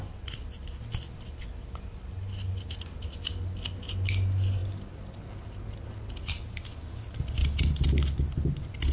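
Wood carving knife cutting small chips from a block of Ficus benjamina wood: a run of short, crisp slicing clicks. There are a few louder knocks near the end.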